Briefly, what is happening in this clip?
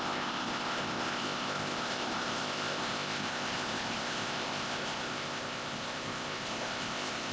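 Steady airflow noise of a biological safety cabinet's blower fan.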